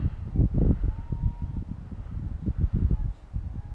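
Wind buffeting the camera microphone: an irregular low rumble that swells and dips, with a faint thin tone in the distance twice.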